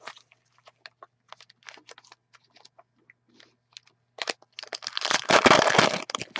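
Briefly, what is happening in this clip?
Foil trading-card pack wrappers crinkling and tearing as hockey card packs are opened by hand.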